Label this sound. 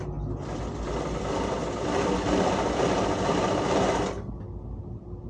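sewing machine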